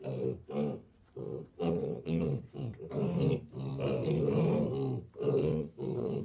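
Six-week-old piglets grunting and squealing in a rapid string of short pitched calls, with a brief lull about half a second in.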